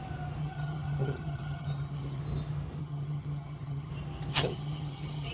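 Subway train decelerating into a station: its motors give a whine that slides down in pitch over a steady low hum as it brakes. A single sharp clunk comes near the end.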